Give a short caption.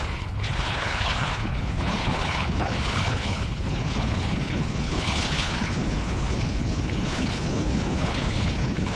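Wind buffeting the microphone of a camera carried by a downhill skier, a steady low rumble.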